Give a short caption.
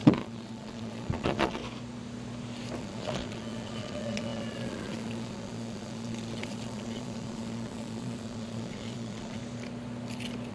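Fish being filleted on a table with a dull knife.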